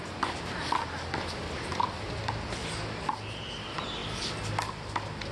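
Small rubber handball being struck by bare hands and smacking off the wall and court during a rally: a string of short, sharp smacks at irregular intervals, about one every half second to second.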